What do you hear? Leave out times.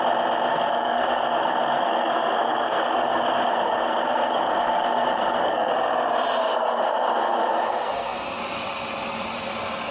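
An RC fire truck's machinery hums steadily.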